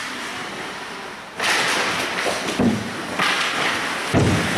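Ice hockey play at close range: skate blades scraping and carving the ice, which turns loud suddenly about one and a half seconds in, with two dull thumps, one near the middle and one near the end.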